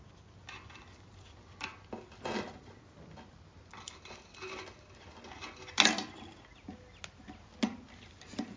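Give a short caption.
Scattered small clicks, taps and rustles of hands and a screwdriver working the wires and terminal screws of a replacement 110-volt plug.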